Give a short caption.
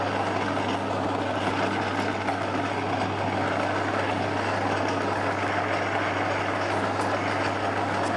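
Metal lathe running with its chuck spinning, a steady, even hum of the motor and gearing with no cutting heard.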